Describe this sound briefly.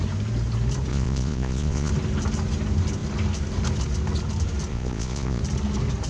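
A Daihatsu Terios engine droning as the car drives along a rocky dirt track, heard from inside the cabin. The engine note shifts up and down, and short knocks and rattles come from the tyres and body over the stones.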